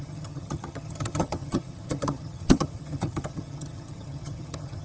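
Computer keyboard being typed on: a quick, irregular run of key clicks lasting about three seconds, as shell commands are entered.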